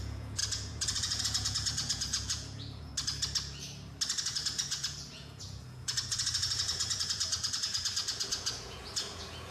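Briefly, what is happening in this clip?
Eurasian tree sparrow giving its rolling, fighting-style chatter.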